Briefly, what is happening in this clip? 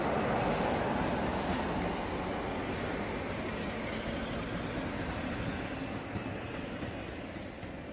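British Rail Class 47 diesel locomotive.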